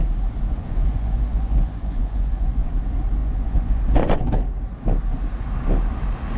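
Steady low wind rumble buffeting the microphone of a camera on a moving bicycle, with road noise from the tyres on pavement. A few sharp knocks come about four and a half seconds in and again near the end.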